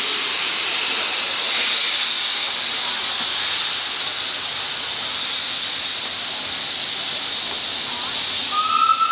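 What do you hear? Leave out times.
Steam locomotive hissing loudly as it pulls out with a train, steam venting as it gets under way.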